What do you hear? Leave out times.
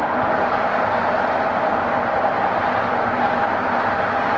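A passenger train running at speed, heard from inside the carriage: a steady, even rolling noise of wheels on rails and the coach's running gear.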